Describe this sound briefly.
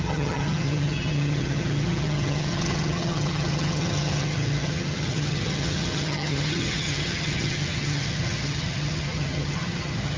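City street traffic: a steady low rumble of passing cars and scooters.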